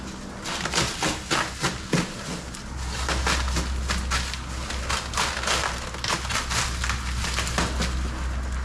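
Plastic stretch wrap crinkling and tearing as it is pulled off a wrapped package of wheels, in irregular sharp crackles, over a steady low hum.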